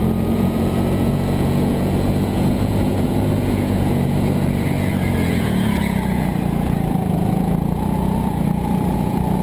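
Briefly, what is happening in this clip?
Go-kart engine heard from the driver's seat at racing speed, loud and continuous. Its pitch climbs slowly on the straights and drops briefly several times as the kart slows for corners.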